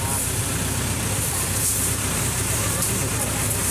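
A steady low engine rumble, like a vehicle idling, with a high hiss above it and faint voices.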